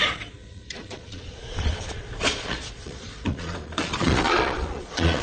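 Handling noise: rubbing and scraping with a few sharp knocks, the loudest near the end, as the person moves about with the phone and reaches for the ignition key.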